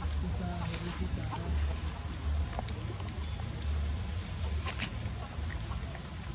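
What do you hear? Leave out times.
Outdoor ambience: a steady high insect drone over a low rumble.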